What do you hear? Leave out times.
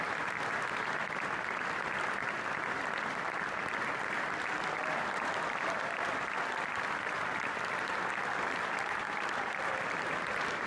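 Theatre audience applauding: a dense, steady mass of hand clapping that keeps up without a break.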